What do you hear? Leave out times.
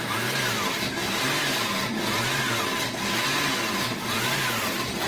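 Loud Oster countertop blender running, blending a thick tahini and cucumber dressing.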